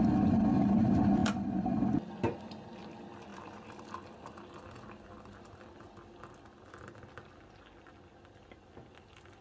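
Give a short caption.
Electric kettle switched on with a click.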